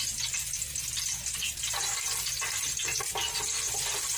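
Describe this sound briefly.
Breaded pork pieces deep-frying in hot oil in a pan.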